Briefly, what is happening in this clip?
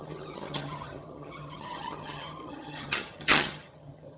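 Stair lift motor humming steadily as it carries the bulldog up the stairs.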